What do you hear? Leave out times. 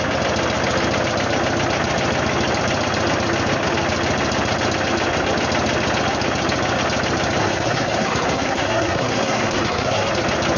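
Bolinder-Munktell BM 21 tractor engine idling steadily, with a few short sharp clicks in the later part.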